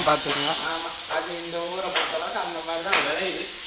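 Chopped vegetables sizzling in a hot wok as a metal spoon stirs them, with a few sharp scrapes of the spoon against the pan. A person's voice goes on over the frying.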